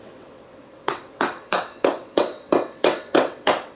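A knife tapping nine times, about three a second, on the hard, crunchy crackling skin of a roast pork shoulder. Each tap is a sharp knock with a short ring, showing how hard and crisp the roasted skin has become.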